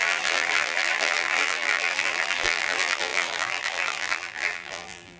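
Audience applauding: dense, steady clapping that dies away about four and a half seconds in.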